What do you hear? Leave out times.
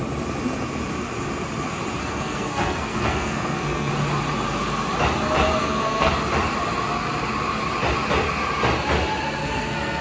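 Electric train running.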